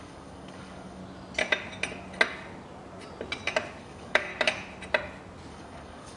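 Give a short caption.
Metal hand tool clinking and tapping against metal fittings in the engine bay while a vacuum hose is being disconnected, in three clusters of sharp clicks.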